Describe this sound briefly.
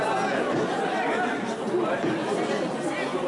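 Steady chatter of many voices talking at once from spectators, with no single voice or words standing out.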